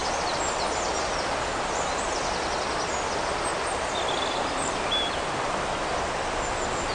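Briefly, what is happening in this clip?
Steady rush of flowing river water with small songbirds chirping and trilling over it in short, high twittering phrases.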